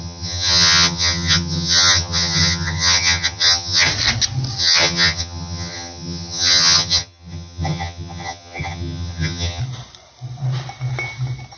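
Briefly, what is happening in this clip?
Kitchen knife cutting a peeled apple on a cutting board.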